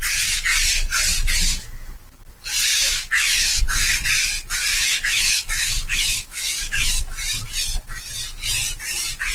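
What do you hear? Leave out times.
Lint roller being rolled back and forth over a fabric-covered tabletop.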